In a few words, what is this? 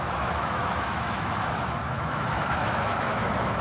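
road traffic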